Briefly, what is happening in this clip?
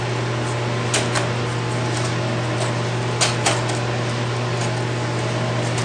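Light clicks and taps from a sanding belt being slid onto the rollers of a switched-off belt sander and handled against its metal frame, about eight scattered through, over a steady low hum.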